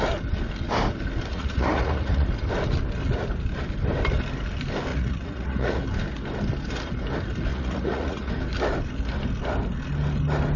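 Bicycle drivetrain clicking and rattling while riding a rough road, with a string of irregular ticks a few times a second over a low rumble of wind on the microphone.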